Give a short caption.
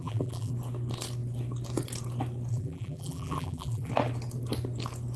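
Close-miked crunching and chewing as someone bites into brittle flat white sticks: a constant run of sharp crunches, over a steady low hum.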